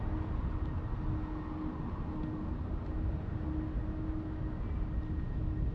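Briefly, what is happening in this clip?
Street traffic: vehicles running and passing by.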